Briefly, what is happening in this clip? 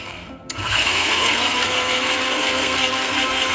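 Electric mixer-grinder grinding soaked basmati rice with a little water in quick pulses.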